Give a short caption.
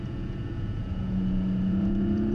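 A 2022 Porsche Cayman GT4's naturally aspirated flat-six, heard from inside the cabin, pulling hard on track.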